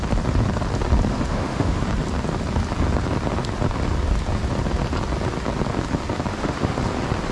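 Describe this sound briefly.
Heavy downpour: a steady, dense rain hiss.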